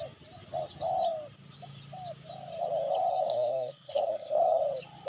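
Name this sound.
dove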